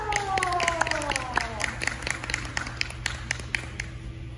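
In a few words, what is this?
kendo match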